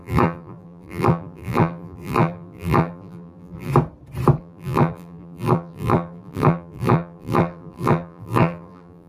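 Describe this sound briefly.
Kitchen knife slicing a halved bitter melon (goya) into thin slices on a wooden cutting board.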